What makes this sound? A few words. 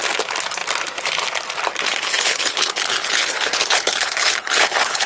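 plastic bag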